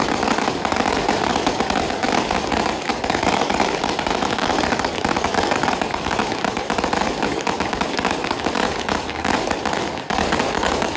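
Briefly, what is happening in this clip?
Dense, continuous crackling and popping of fireworks and firecrackers, with aerial shells bursting overhead.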